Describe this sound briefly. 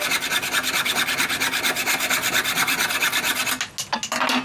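Hacksaw cutting into a turned wooden cylinder clamped in a bench vise, with a steady run of quick back-and-forth rasping strokes.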